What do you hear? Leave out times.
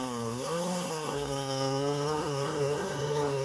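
Husqvarna two-stroke chainsaw bucking a tualang log.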